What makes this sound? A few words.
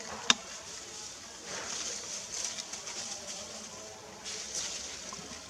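ambience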